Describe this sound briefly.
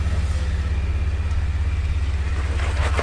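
Off-road 4x4 engines running under load as the vehicles crawl up a rock ledge over a steady low rumble.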